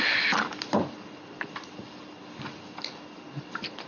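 A short rustle, then a few scattered faint clicks in a quiet room.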